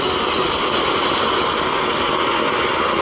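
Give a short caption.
Ground fountain fireworks (anar) spraying sparks.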